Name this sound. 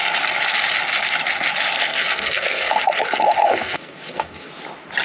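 frying food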